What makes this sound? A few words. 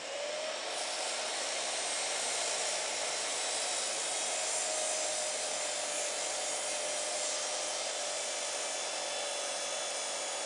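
mitre saw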